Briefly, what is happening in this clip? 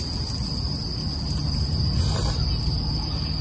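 Night insects trilling in one steady high-pitched tone over a continuous low rumble, with a woman faintly slurping ramen noodles a couple of times.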